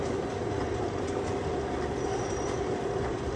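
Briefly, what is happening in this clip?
Newlong paper-sack bottoming machine running.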